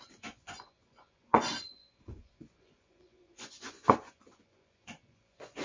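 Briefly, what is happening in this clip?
A chef's knife slicing through an eggplant onto a wooden cutting board: a few light knocks.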